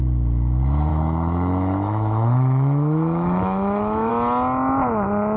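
Kia Stinger GT2's twin-turbo 3.3-litre V6 accelerating hard, its pitch climbing steadily for about five seconds, then dropping suddenly with an upshift and climbing again.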